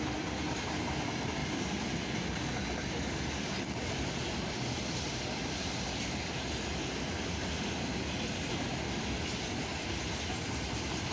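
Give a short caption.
VL80K twin-section electric locomotive approaching and passing at the head of a freight train.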